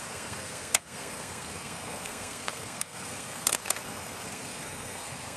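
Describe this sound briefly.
A small stream flowing with a steady rush of water.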